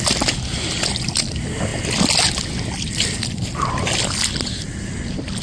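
Shallow river water sloshing and lightly splashing at a slushy, icy edge, with scattered sharp clicks.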